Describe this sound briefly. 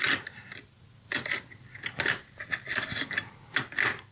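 Ballpoint pens and pencils clicking against one another as a hand shuffles them around in a cardboard box: a dozen or so faint, irregular light clicks.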